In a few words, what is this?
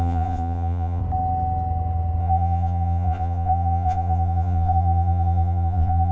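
car engine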